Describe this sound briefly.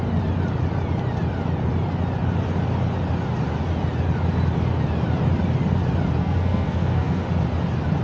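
Steady low drone of a large diesel engine running at a constant speed. Faint high tones keep falling in pitch above it.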